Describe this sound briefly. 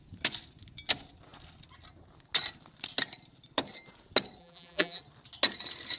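Steel mason's trowel tapping and scraping against concrete blocks while mortar is worked at the joints.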